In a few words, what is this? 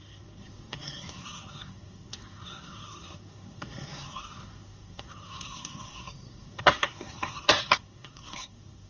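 metal blades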